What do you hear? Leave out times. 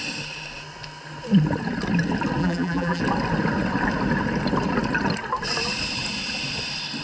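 Scuba regulator breathing heard underwater.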